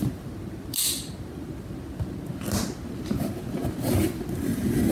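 A curved-blade folding knife snaps open with one sharp click about a second in, and a smaller click follows a couple of seconds later. Near the end the blade scratches and slices through packing tape on a cardboard box.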